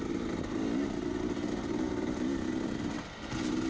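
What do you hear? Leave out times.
Dirt bike engine, heard close from onboard, revving up and down with the throttle as it is ridden over uneven trail. The pitch rises and falls constantly.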